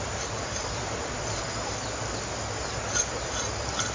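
Steady rushing outdoor noise, with a few faint short taps as a machete works along a snake's body on a banana leaf.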